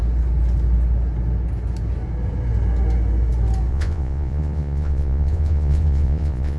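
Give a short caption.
Hankyu Kyoto Line electric train running along the line, heard from just behind the driver's cab: a steady low rumble that swells and eases slowly, with occasional sharp clicks.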